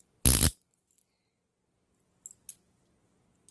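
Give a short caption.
CTS-Thompson 1010C chain-link handcuffs being handled: scattered ratchet clicks and small metal clinks, broken by three loud, sharp clacks.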